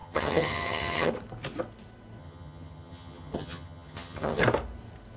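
Thermomix TM6 (Bimby) food processor giving a short, steady mechanical whir for about a second. A couple of seconds later come a few short clicks and knocks as the machine's lid is handled.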